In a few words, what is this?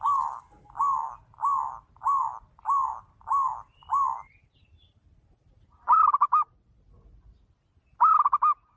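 zebra dove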